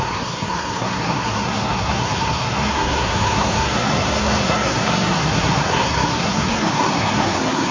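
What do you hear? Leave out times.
2003 Ford F-150 XL pickup's engine idling steadily, under a constant hiss.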